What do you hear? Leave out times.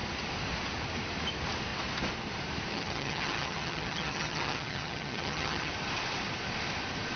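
Cabin noise of a Boeing 747-8 on its takeoff roll.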